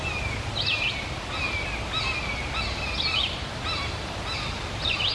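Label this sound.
bird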